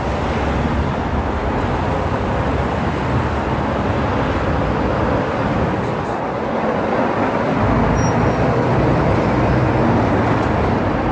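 Steady road traffic noise from a city street, a continuous rumble and hiss without breaks, a little louder in the last few seconds.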